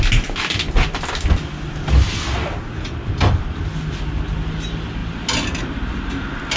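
Clicks and knocks of a metal baking tray and an oven door being handled, as the tray is carried over and slid into a small built-in oven, with a louder clatter near the end.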